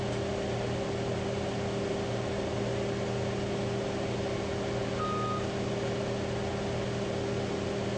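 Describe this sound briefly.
Cummins ISC inline-six diesel of a Blue Bird CS transit bus running at a steady speed, heard from inside the passenger cabin as an even drone.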